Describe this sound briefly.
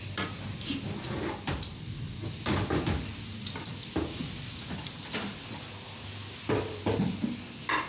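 Potato patties frying in oil in a pan: a steady sizzle with crackles, and a slotted spatula scraping and knocking against the pan as the patties are turned.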